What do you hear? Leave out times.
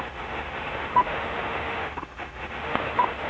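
Shortwave reception on 12 MHz through a Realistic DX-302 receiver.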